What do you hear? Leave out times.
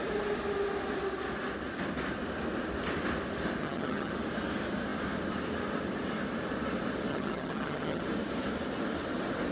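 Metro train running through a tunnel, heard from inside the car: a steady rumble of wheels on rail with a motor whine and faint clicking from the track.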